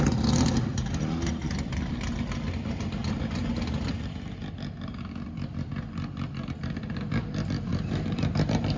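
An AMC AMX race car's V8 rumbling close by and revving as it pulls away, dying down by the middle. About eight seconds in, another car's engine rises and revs as it comes up.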